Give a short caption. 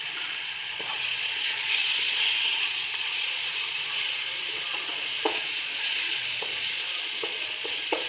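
Crushed tomato sizzling as it fries in hot oil with an onion and spice masala in a nonstick pan, stirred with a wooden spatula that scrapes and taps lightly on the pan a few times.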